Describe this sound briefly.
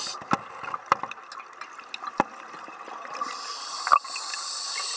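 Scuba diver breathing underwater through a regulator: a steady bubbling rush of exhaled air.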